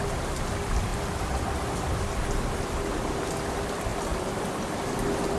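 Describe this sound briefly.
Steady heavy rain falling.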